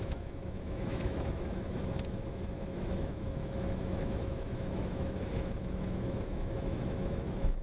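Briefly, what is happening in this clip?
Cabin noise of an Embraer E195 airliner taxiing, heard from a seat over the wing: its General Electric CF34-10E turbofans at low taxi power with the cabin air system, a steady rumble carrying a steady hum.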